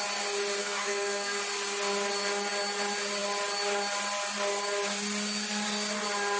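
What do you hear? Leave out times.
Random orbital sander running on wooden boards with 220-grit paper, a steady motor hum with sanding noise.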